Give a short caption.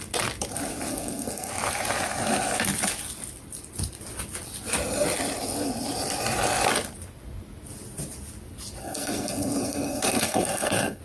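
The servo-driven paddle packer of a 3D-printed PLA model rubbish truck compacting miniature bin bags in its hopper: crinkling and crunching of plastic with sharp clicks, in spurts separated by short pauses.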